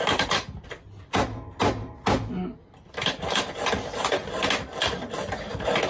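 Kitchen knife chopping on a cutting board, mincing: a few separate knocks, then a quick, uneven run of knocks at about four or five a second.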